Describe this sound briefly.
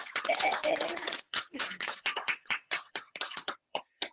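Hand clapping over a video call.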